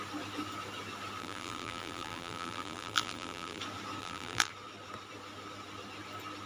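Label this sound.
background hum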